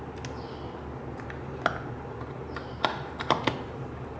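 Sharp clicks and taps of hard plastic as the iPhone 5 accessories, the clear EarPods case and the charger plug, are handled and set back into the cardboard box. One click comes a little before two seconds in, then a quick cluster of four comes between three and three and a half seconds, over a steady low hum.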